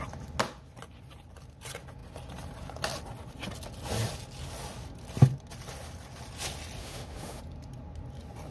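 Unboxing sounds: a cardboard box being handled and tipped, and a plastic-wrapped carrying case slid out of it, with cardboard scraping, plastic crinkling and a few knocks, the loudest knock a little past halfway.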